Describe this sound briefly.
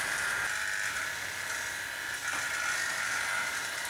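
OO gauge model 5700 class pannier tank locomotive running on the layout.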